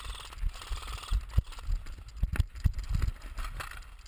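A player running over dry brush and gravel: heavy footfalls thumping on a body-mounted camera, with gear rattling and rustling. Several sharp clicks or knocks come in the second half.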